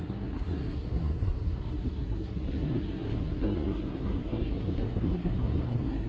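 Wind buffeting the microphone of a camera moving along a road: a steady low rumble that never lets up.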